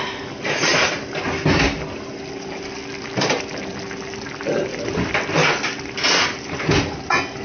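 Stainless steel lid being lifted off a skillet and set back on, with a series of metallic clinks and knocks; the sharpest clink comes near the end as the lid goes back on.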